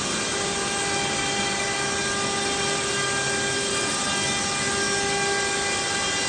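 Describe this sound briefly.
Stone-carving CNC router spindle running steadily, its bit carving a sandstone relief, a steady tone with overtones over an even grinding noise.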